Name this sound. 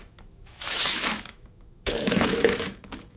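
broom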